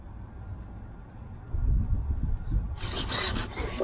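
A quiet start, then a low rumble, then a brief rubbing, scraping noise about three seconds in, as something is handled on the paving.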